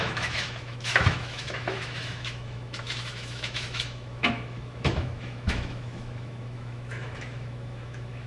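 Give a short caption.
Oven door opened, a foil-covered baking pan set onto the rack, and the door shut: a string of knocks and metal clatters over a steady low hum.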